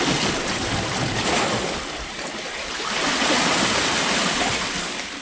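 Sea waves washing against the rocks below, surging twice.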